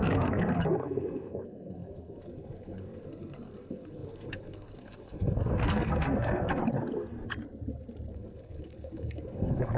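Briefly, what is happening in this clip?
Scuba diver breathing through a regulator underwater.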